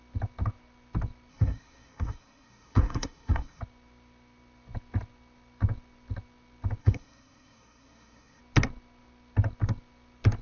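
Computer keyboard keystrokes: about two dozen separate clicks typed in short, uneven runs with brief pauses, over a faint steady electrical hum.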